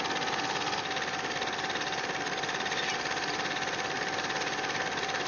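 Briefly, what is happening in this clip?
8 mm film projector running: a steady mechanical whir with a constant tone.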